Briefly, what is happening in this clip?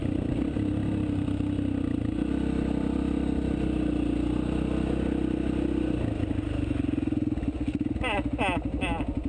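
Dirt bike engine running as the bike is ridden, its pitch stepping up and down several times with changes in speed.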